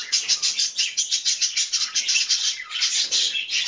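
Budgerigars chattering: a rapid, unbroken run of short high chirps and warbles, several a second, easing briefly about three seconds in.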